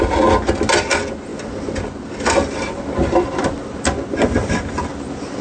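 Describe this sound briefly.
Handling noise from a plastic filament dryer's clear lid and a spool of PLA filament: irregular clicks, taps and rubbing, with a few brief high squeaks as the filament is fed through the hole in the lid.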